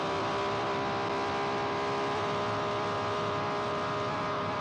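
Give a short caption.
1960s Formula One racing car engines running at high revs, with cars passing and their engine note dropping in pitch as they go by. The sound changes abruptly several times.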